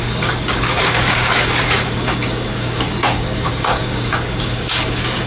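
A few short, sharp clicks and knocks of kitchen things being handled, over a steady low hum.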